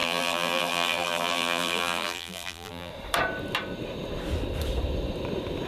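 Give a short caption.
Water poured into an aluminium camping cook pot.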